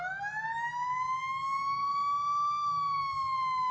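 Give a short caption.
Fire engine siren. Its pitch slides slowly down.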